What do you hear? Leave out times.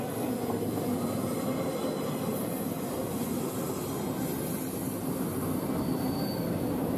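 Empty intermodal well cars of a freight train rolling past on curved track: a steady rumble of steel wheels on rail.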